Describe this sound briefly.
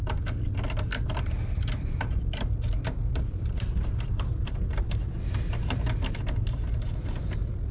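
Irregular clicks and small metallic taps of a screwdriver working on circuit breakers in a residential electrical panel while a breaker is taken out, over a steady low rumble.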